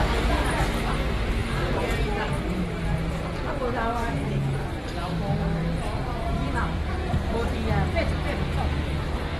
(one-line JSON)
{"title": "新庄子公有零售市場, Xinfeng Township - walking in the traditional market", "date": "2017-08-26 08:09:00", "description": "Walking in the traditional market, vendors peddling, housewives bargaining, and girls gossiping", "latitude": "24.90", "longitude": "120.99", "altitude": "23", "timezone": "Asia/Taipei"}